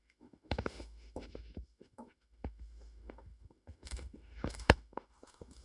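Irregular crackles and crunches of dry leaves and fallen palm fronds as a tigress moves through dry litter at the water's edge, growing more frequent in the second half.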